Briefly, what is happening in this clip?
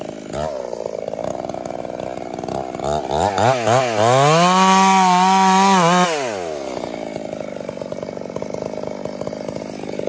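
Two-stroke chainsaw cutting a felling notch into a large tree trunk. It runs steadily under load.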